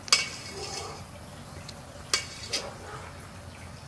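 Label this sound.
spoon on pot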